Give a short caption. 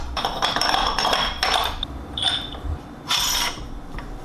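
Irregular clattering, knocking and scraping of kitchen tools and dishes.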